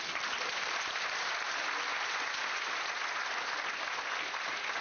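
Live audience applauding steadily: a dense, even clapping from many hands.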